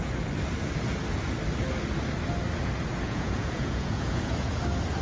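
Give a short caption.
Göngumannafoss waterfall pouring into its pool close by: a steady, loud roar of rushing water.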